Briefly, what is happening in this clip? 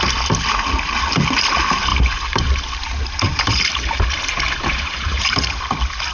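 Kayak paddles dipping and splashing in lake water.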